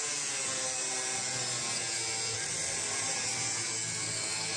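Angle grinder cutting through a steel drum, running steadily under load with a harsh, hissing grind of the wheel biting the metal.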